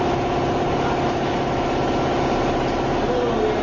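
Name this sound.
motor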